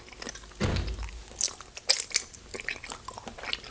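Close-miked eating sounds: one loud bite about a second in, then chewing with small crunchy clicks and crackles.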